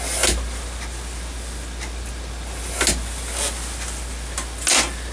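Handling noises from marking a strip of aluminium with a pen and ruler and putting the ruler down on the workbench: four short scrapes, the loudest about four and a half seconds in, over a low steady hum.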